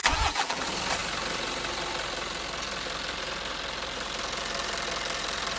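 Mitsubishi Fuso 4M50 four-cylinder common-rail turbodiesel running steadily at idle, cutting in abruptly about a third of half a second in. It is running for an injector return-flow (back-leak) check.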